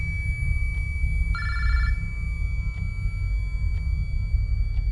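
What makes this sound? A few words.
telephone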